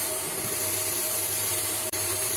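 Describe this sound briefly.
Sandblast gun in a blasting cabinet hissing steadily as abrasive media strips the wooden saw handle, over a steady hum.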